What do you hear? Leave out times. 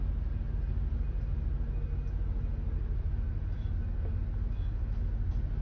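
Volvo B7TL double-decker bus's six-cylinder diesel engine running with a steady low rumble and hum, heard from the upper deck.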